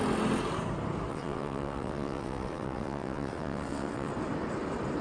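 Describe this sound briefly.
Jet engines of an Airbus A330-300 at takeoff power, a steady roar through the takeoff roll, lift-off and climb-out.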